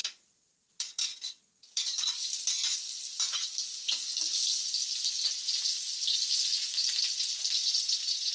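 Red onions frying in hot cooking oil in a wok and being stirred with a spatula. After a quiet start there are a few knocks about a second in, then a loud, steady sizzle with crackles begins and keeps going.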